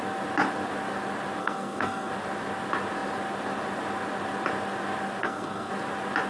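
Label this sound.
clicks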